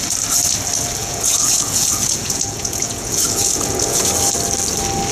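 Garden sprinkler spraying water with a steady high hiss, the spray spattering in uneven louder surges as a puppy snaps and laps at the jets.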